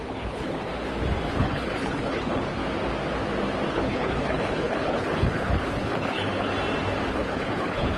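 Wind and handling noise on a phone microphone: a steady rushing, with a few soft low thumps and a louder low rumble about seven and a half seconds in.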